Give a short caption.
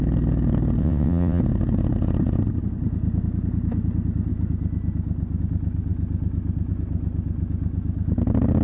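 Triumph Scrambler 1200 XC's 1200 cc parallel-twin engine under way.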